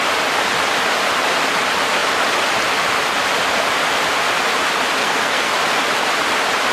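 A shallow stream running steadily over rocks, an even rushing of water with no change.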